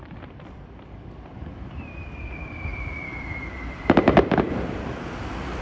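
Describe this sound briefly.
Aerial firework shells bursting.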